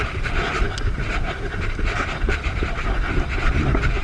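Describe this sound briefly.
A cyclist breathing hard while pedalling, over a steady low rumble of wind on the microphone and the bike moving along the road.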